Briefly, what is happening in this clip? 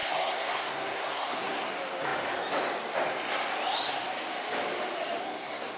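Electric radio-controlled cars, among them a Traxxas Slash 4x4 short-course truck, running on an indoor track: their motors whine, the pitch rising and falling again and again with the throttle, over a steady noisy background.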